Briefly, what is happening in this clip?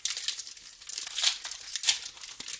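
Foil wrapper of a Pokémon card booster pack crinkling and tearing as it is opened by hand.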